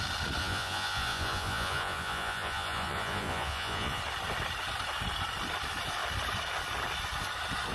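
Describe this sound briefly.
Kubota M6040SU tractor's four-cylinder diesel engine running steadily as the tractor pulls a disc harrow through dry soil.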